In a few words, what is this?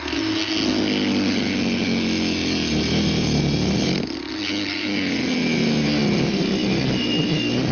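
angle grinder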